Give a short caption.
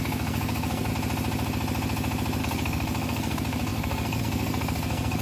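Small single-cylinder diesel engine driving a portable welding generator, running steadily with a rapid, even knocking beat.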